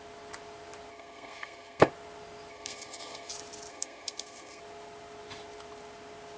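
A single sharp knock of a hot glue gun set down on the tabletop about two seconds in, followed by light rustling and small clicks as pieces of ribbon are handled and pressed together, over a steady faint hum.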